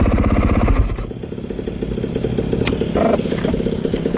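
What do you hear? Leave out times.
Honda CRF450R's single-cylinder four-stroke engine idling steadily.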